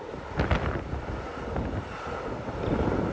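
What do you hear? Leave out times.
Freight train of covered hopper wagons rolling past on the rails, with a steady rumble and a few sharp knocks, heavily buffeted by wind on the microphone.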